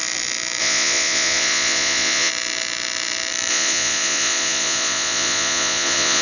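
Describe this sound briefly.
AC TIG welding arc on thin aluminium sheet, run at 60 A with 60 Hz AC output: a steady electric buzz over a hiss.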